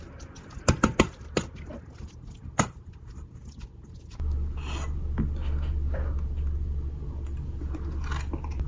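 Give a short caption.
A metal spoon clinking and scraping against a stainless steel bowl while mixing rice and toppings.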